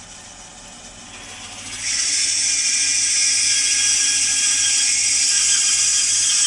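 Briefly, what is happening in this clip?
LumberJack bandsaw running with a steady hum.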